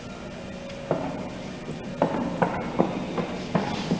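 A horse's hooves knocking on a wooden plank bridge at a walk. The hollow knocks start about a second in and then come about two or three a second.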